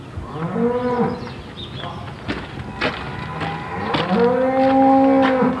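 Cattle mooing twice: a short call about half a second in and a longer, held call after about four seconds, which is the loudest sound. Between the two calls come a few sharp knocks.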